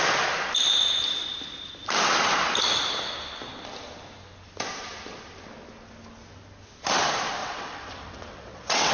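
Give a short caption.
Badminton rally.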